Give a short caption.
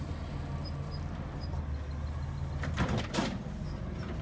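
Automated side-loader garbage truck's diesel engine running at idle, with repeated hard knocks and clatters of plastic wheeled trash carts being moved and set down.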